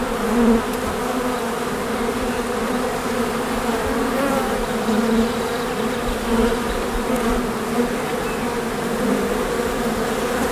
Soundscapes > Nature
In the bee box2- swarm of bees stereo
Very close to the beehive... Only got one stitch :-) "sum, sum, sum" Some birds in the background.